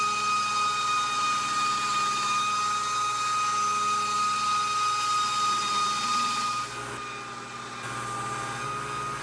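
Belt grinder running with a steady whine and hum as a steel sword blade is ground against the abrasive belt during finish grinding. A little past two-thirds of the way through, the sound drops in level and changes slightly, as a finer belt pass takes over.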